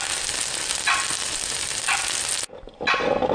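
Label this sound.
frying pan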